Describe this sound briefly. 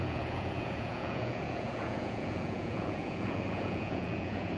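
Piston engine of a single-engine WWII-style propeller warplane flying airshow passes: a continuous engine drone that swells and fades as the plane comes and goes.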